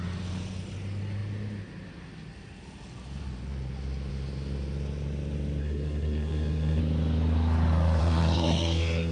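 A motor vehicle engine running steadily nearby. It grows louder to a peak about two-thirds of the way through, then eases off and stops suddenly near the end.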